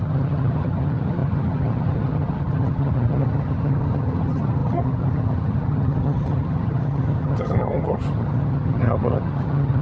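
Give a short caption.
Volkswagen Golf GTI's turbocharged four-cylinder engine heard from inside the cabin, pulling at a steady speed with road and tyre noise underneath.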